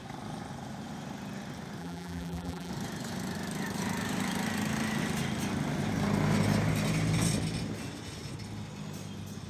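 A motor vehicle's engine passing close by: its steady note grows louder over a few seconds, is loudest a little past the middle, then fades away.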